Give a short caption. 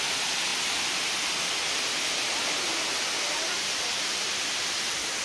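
Spring water cascading over stone steps and rushing down a stone channel: a steady, unbroken rush of water.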